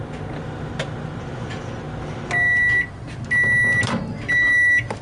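A 900-watt microwave oven running with a steady low hum as it finishes its last seconds. Then its end-of-cycle beep sounds four times, about once a second, with a clunk near the end as the door is opened.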